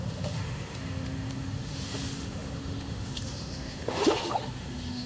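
A hooked common carp splashing at the surface near the landing net, one short splash about three and a half seconds in, over a steady low rumble.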